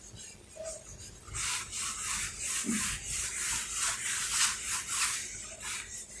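Marker writing being wiped off a whiteboard: a run of brisk, faint back-and-forth rubbing strokes, two or three a second, starting about one and a half seconds in and stopping near the end.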